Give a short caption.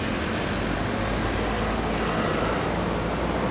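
Passenger ferry's engines running with a steady low rumble under a continuous hiss, unbroken as the ship moves slowly through the harbour.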